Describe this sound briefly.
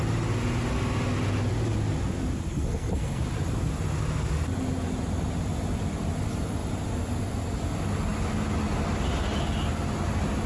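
Hino AK1J bus's diesel engine running at road speed, heard inside the cabin as a steady low drone with road and tyre noise over it.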